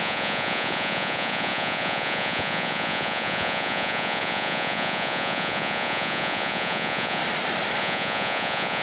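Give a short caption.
Floodwater rushing through a desert wash: a steady, even rush of moving water.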